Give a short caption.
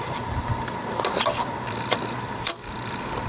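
Sharp metallic clicks and clacks of a homemade reverse-cycle pump-action shotgun's action being worked by hand, with shotgun shells moving in its rim-gripping stripper magazine. About a dozen irregular clicks, a few of them much louder than the rest.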